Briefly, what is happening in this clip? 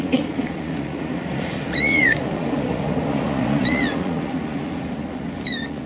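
Newborn kitten mewing.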